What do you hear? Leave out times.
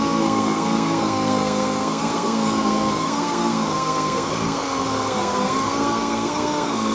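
Pneumatic random-orbital (DA) sander running on body filler over a truck's wheel arch: an air hiss with a whine that wavers up and down in pitch.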